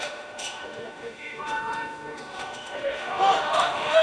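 Basketball bouncing on a hardwood gym floor during live play, in short knocks, with voices from the players and crowd.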